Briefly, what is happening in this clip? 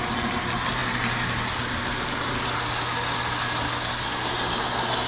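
Lionel motorized fire car running on its newly replaced drive-wheel belts: a steady small electric motor hum with the wheels rattling along steel three-rail track.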